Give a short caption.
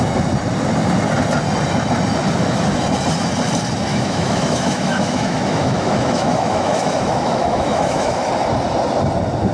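Container wagons of an intermodal freight train rolling past at close range: a loud, steady rolling noise of steel wheels on the rails.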